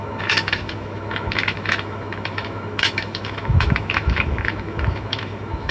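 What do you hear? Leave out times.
Scattered clicks and light knocks of a toy spring airsoft revolver's parts being handled and pressed together during reassembly.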